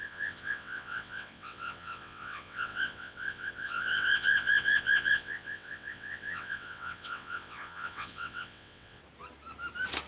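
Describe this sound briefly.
Laughingthrush singing.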